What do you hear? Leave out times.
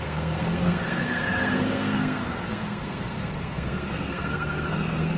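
An intercity bus pulls away with its engine running, sounding its horn in long held tones at several pitches.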